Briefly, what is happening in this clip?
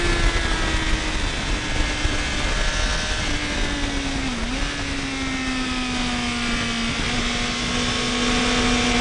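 Yamaha R1 inline-four sportbike engine heard from its own onboard camera at speed on track. Its pitch rises and falls steadily through the corners.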